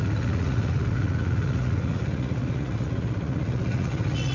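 Small engine of an auto-rickshaw running steadily as it drives along, with a short high-pitched beep about four seconds in.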